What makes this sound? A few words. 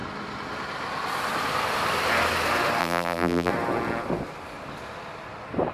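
truck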